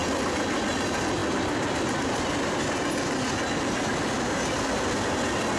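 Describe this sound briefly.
Freight train rolling past at close range.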